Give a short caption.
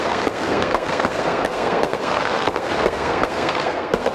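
Fireworks display.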